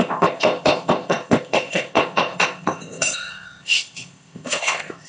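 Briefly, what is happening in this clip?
A hammer striking a small freshly cast lead fishing sinker in its metal casing on a concrete floor: a few single blows.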